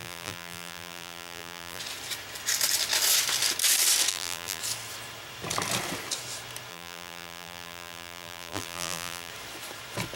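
Rubbing and rustling from hands working on a mat board, loudest about two to four seconds in, then a shorter stretch near the middle and a few light clicks.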